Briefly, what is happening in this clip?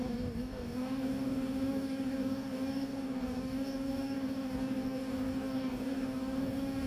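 3DR Iris+ quadcopter's electric motors and propellers humming steadily in flight, heard close up from the camera on the drone.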